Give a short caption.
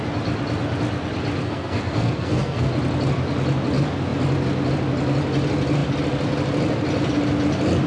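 International Harvester Pro Farm pulling tractor's turbocharged 466-cubic-inch engine running hard under load.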